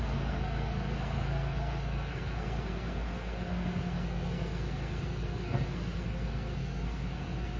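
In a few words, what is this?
cleaning cloth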